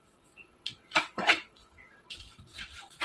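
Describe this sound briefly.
Tarot cards being dealt from a deck and laid down on a cloth-covered table: a series of soft swishes and light taps as cards slide off the deck and onto the spread.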